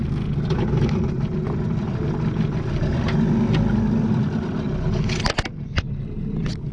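Mercury outboard motor on a small boat running steadily, with a few sharp knocks about five and a half seconds in.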